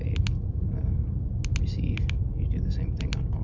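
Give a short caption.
Keypad buttons of a Baofeng UV-5R handheld radio clicking as they are pressed to scroll through its menu settings, some in quick runs and some singly, over a steady low background rumble.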